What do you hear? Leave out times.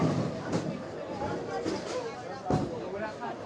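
Bowling-alley room sound: indistinct voices of people talking.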